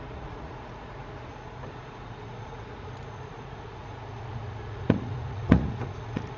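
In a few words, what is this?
tow truck winch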